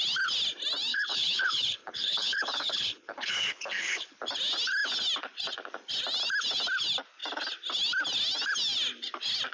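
A flock of ducks calling continuously, pintails among them: short, repeated rising-and-falling whistles of pintail drakes over rapid, high, raspy chatter from many birds at once.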